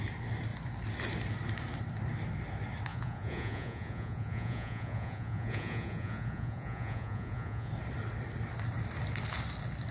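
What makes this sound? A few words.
footsteps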